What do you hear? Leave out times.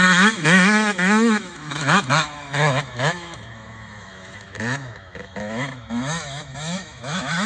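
Motocross dirt bike engine revving as it is ridden round the track, its pitch rising and falling with the throttle.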